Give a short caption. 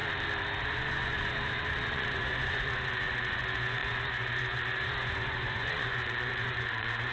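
WLtoys Q303A quadcopter's motors and propellers buzzing steadily in flight, heard from its own onboard camera, with a heavy rumble of vibration and wind under the whine. The whine's pitch wavers up and down as the throttle changes.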